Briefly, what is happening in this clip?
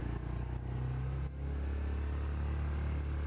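Engine of a Yamaha Rhino side-by-side, a single-cylinder four-stroke, running while the vehicle drives through snow.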